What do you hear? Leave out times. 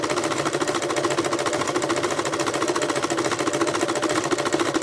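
Electric sewing machine running steadily at speed, stitching down a coil of fabric-wrapped rope.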